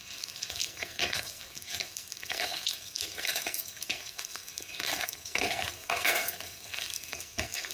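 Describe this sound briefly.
Raw chicken pieces being squeezed and turned by hand with black pepper in a bowl, making irregular wet squelching and slapping sounds.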